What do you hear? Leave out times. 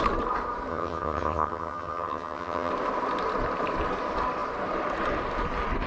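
Magicycle Cruiser e-bike's rear hub motor whining steadily under power, over the crunch and hiss of fat tyres rolling on a gravel road and wind rumbling on the microphone.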